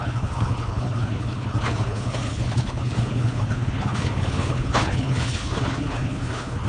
Tehran Province, Tehran, Sayyed Vali, Iran - Grand Bazaar Wagons
Bāzār e Bozorg - Grand Bazaar of Tehran is probably the biggest roofed bazaar in the world - a maze with about 10km of corridors.
Hand pulled carts are the most common method of transporting good within the bazaar.